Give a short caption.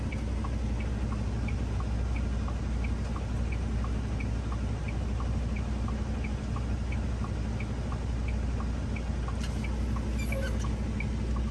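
Semi truck's diesel engine running while driving, heard from inside the cab as a steady low rumble. A faint, regular light ticking runs along with it.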